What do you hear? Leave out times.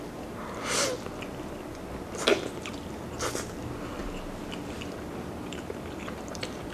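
Close-miked mouth sounds of a person chewing moist, tender rotisserie chicken eaten with the fingers: many small wet clicks and smacks throughout.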